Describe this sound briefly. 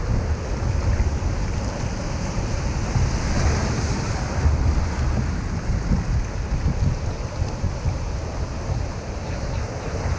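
Breaking surf and foaming whitewater washing around a kayak, with a steady low wind rumble on the microphone.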